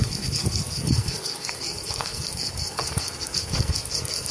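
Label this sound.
cicada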